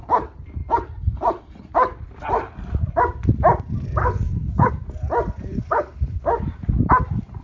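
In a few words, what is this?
dog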